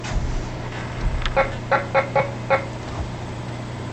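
A quick run of about six short clicks, starting about one and a half seconds in and lasting just over a second, over a faint steady hum.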